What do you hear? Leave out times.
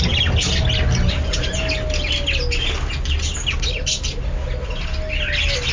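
Caged budgerigars chirping and chattering in many quick, high chirps.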